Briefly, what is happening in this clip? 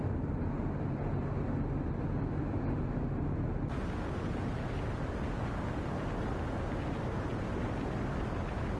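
Engine and propeller of a Z602 XL light aircraft running steadily on final approach, heard inside the cockpit.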